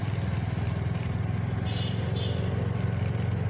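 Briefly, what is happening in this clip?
Auto rickshaw's small engine running steadily as it rides through city traffic, heard from aboard as a continuous low drone. A few short high-pitched sounds from the surrounding traffic come through now and then.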